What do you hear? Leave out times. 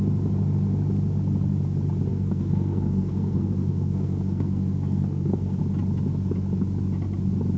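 Single-engine light aircraft's carbureted piston engine running steadily at taxi power, heard from inside the cockpit.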